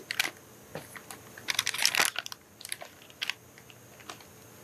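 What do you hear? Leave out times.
Irregular handling noises: paper rustling and crinkling, scattered clicks and knocks, and footsteps on a hard floor.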